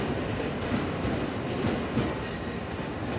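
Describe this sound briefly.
Toyama Chiho Railway 14760 series two-car electric train pulling away.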